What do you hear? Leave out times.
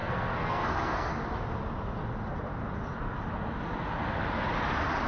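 Traffic on a highway bridge heard from its railing.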